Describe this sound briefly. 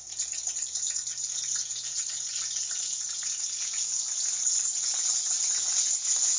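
Pieces of boiled fish frying in hot oil in a wok.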